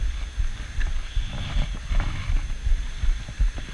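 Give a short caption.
Dog sled running over a packed, groomed snow trail: a steady low rumble of the runners, with an uneven run of knocks and thumps as the sled rides over bumps.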